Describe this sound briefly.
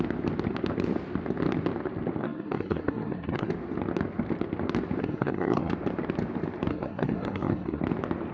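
Many fireworks going off at once: aerial shells and firecrackers making a dense, unbroken mass of bangs and crackles with no pause.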